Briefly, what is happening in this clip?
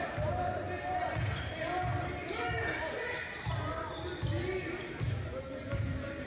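Basketball dribbled on a hardwood gym floor during a game, repeated bounces echoing in a large gym over the talk of the players and the watching crowd.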